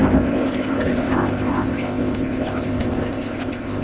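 Aquarium pump running steadily, a constant hum with moving water under it.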